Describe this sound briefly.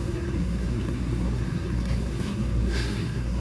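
Steady low mechanical hum with a few fixed tones in it, like a fan or other small machine running.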